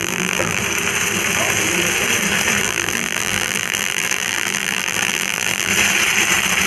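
Masala-coated fish frying in oil in a nonstick pan: a steady sizzle that slowly grows louder as a ladle of oil is poured over the fish.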